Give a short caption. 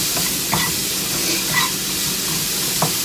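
Chopped onions sizzling in a nonstick pan, with a spatula scraping and tapping against the pan as they are stirred: a steady hiss under irregular clicks.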